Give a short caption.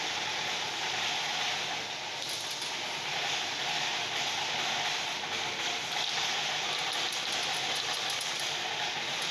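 Chain-link fence weaving machine running continuously, twisting PVC-coated wire into mesh spirals: a steady, even mechanical hiss without pauses.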